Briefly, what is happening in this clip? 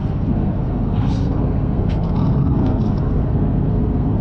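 Cabin noise of a Tohoku Shinkansen train at speed: a steady low rumble and rush.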